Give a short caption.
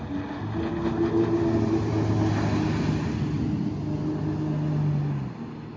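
2007 Yamaha FX140 WaveRunner's four-stroke four-cylinder engine running under throttle, its pitch rising and falling with the throttle and turns.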